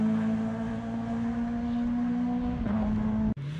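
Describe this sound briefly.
Rally car engine pulling hard through the gears.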